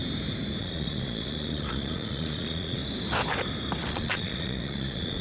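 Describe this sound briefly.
Night insects trilling steadily in one continuous high-pitched chorus.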